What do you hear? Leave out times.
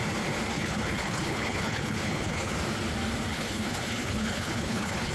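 Steady low whirring noise of a kitchen exhaust fan running over the stove during deep-frying.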